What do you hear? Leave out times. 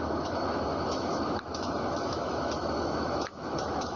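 Canadian Pacific SD40-2 diesel-electric locomotives running as they move slowly along the track, giving a loud, steady engine sound with a low hum. A few short dips in level break it.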